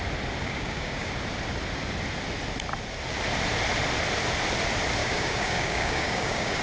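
Steady rushing of water from a waterfall pouring over a rock ledge. A brief click comes about two and a half seconds in, and after it the rushing is a little louder.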